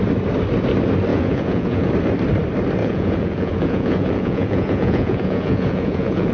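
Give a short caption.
Fireworks from a burning firework factory's stock going off in a continuous dense barrage of crackles and bangs, heard from inside a car.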